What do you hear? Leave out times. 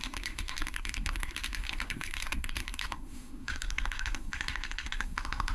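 Typing on a gasket-mounted OwLab Mr Suit TKL mechanical keyboard with lubed Zaku switches, a POM plate with plate foam only, and GMK keycaps: a fast, continuous patter of keystrokes.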